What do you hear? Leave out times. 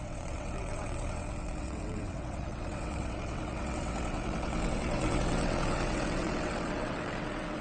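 Farm tractor's diesel engine running steadily as it pulls a tine cultivator through the soil.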